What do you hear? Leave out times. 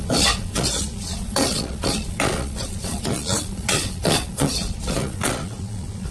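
Steel spoon stirring and scraping onions and spices frying in oil in a nonstick pan, with many sharp clicks of spoon on pan over a low steady hum.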